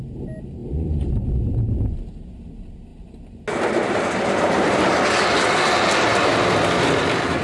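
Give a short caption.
Car on a test track: a low road rumble heard from inside the cabin.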